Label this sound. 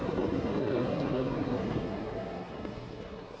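surf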